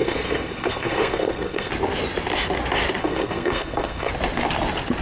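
Hands pressing and working the freshly glued rubber surround of a subwoofer cone down onto the speaker basket, making soft rustling, crunching handling noise with small clicks. There is a brief louder bump near the end.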